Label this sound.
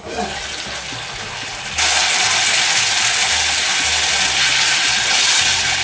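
sizzling food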